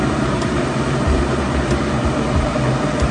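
Electric fan running: a steady whooshing hiss over a low hum.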